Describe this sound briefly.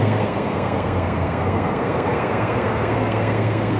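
Surf breaking and washing up a sandy beach.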